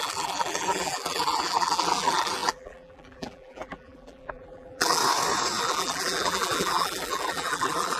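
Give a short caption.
MIG welder running on steel with .030 wire and C25 argon-CO2 shielding gas: two welding runs, the arc crackling steadily.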